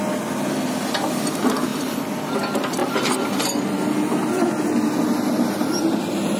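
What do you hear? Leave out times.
Komatsu PC300-8 excavator's six-cylinder diesel engine running steadily as the machine travels on its steel tracks.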